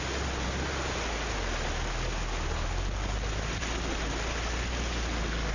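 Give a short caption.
An off-road vehicle's engine runs with a steady low drone as it ploughs through a muddy, water-filled rut.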